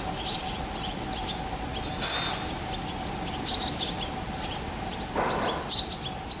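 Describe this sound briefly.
Barn swallow fledglings begging: short, high chirps in quick, irregular runs, over a steady low hum.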